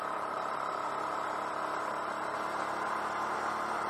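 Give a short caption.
Honda NT700V touring motorcycle's V-twin engine running at road speed with wind rush, heard from a camera mounted on the bike. The engine note and loudness rise slowly as the bike accelerates up the road.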